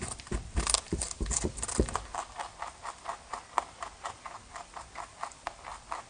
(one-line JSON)
{"title": "Court-St.-Étienne, Belgique - Rabbit eating", "date": "2016-07-13 19:00:00", "description": "Clovis the rabbit is eating some carrots.", "latitude": "50.62", "longitude": "4.54", "altitude": "128", "timezone": "Europe/Brussels"}